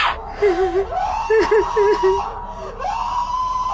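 A woman screaming in distress, then crying out in wavering, whimpering wails and finally one long high cry.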